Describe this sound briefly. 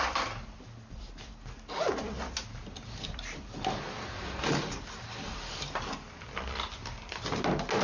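Zipper on a soft gun case being pulled open in several short pulls, with fabric rubbing as the case and rifle are handled.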